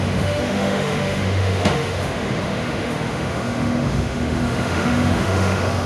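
Street traffic: motor scooter engines running past with a steady low hum, and a single short click about one and a half seconds in.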